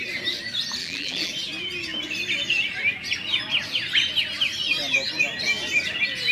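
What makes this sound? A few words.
songbird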